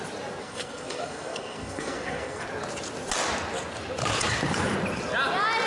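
Indoor sports hall background noise with murmuring voices, broken by one sharp knock about three seconds in and a short rustling burst after it; a voice starts speaking near the end.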